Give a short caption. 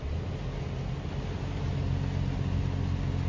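Mercedes Actros truck's diesel engine heard inside the cab over steady tyre and road hiss on a wet motorway.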